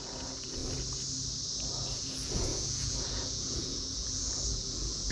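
Steady, high insect chorus of crickets, an even drone with no breaks. Faint low rustling underneath, and one sharp click near the end.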